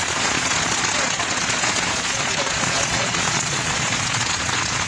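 Steady rain falling, an even, dense hiss with no breaks.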